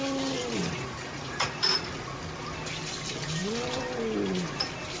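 A cat giving two long, low meows, each rising, holding and then falling in pitch: one at the start and another about three and a half seconds in. Two sharp clicks come just under one and a half seconds in.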